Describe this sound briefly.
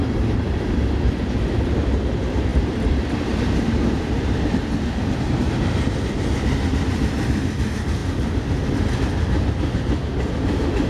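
Freight train of boxcars and covered hopper cars rolling past: a steady low rumble of steel wheels on rail, with repeated clicks as the wheels cross rail joints.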